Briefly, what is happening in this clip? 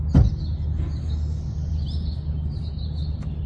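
A steel trailer-hitch beam clanks and knocks against the car's rear frame brackets as it is lifted and test-fitted.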